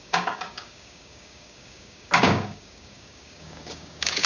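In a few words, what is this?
impacts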